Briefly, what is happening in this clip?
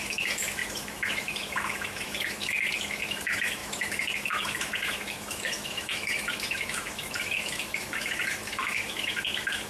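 Aquarium air-stone bubbles rising and popping at the water surface.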